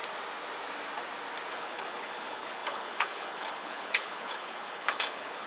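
Hot steel knife blade being quench-hardened in a pan of hydraulic oil: about ten irregular sharp ticks and pops as the oil boils against the hot steel, over a faint steady hiss.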